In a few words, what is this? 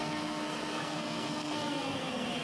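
crane engine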